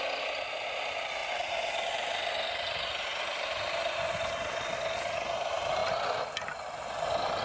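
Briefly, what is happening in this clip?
Small electric motors and gearing of radio-controlled model trucks whining steadily, with a light rattle; the whine dips briefly a few times.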